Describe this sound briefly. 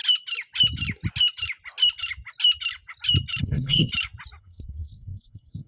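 Grey francolin call played from a handheld mobile phone as a lure.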